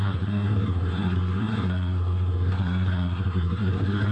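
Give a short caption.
DJI Phantom quadcopter's propellers and motors buzzing in flight, heard from its onboard camera.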